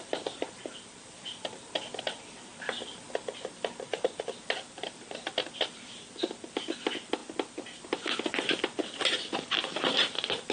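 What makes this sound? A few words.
tapping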